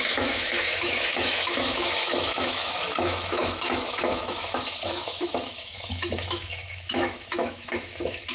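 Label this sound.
frying food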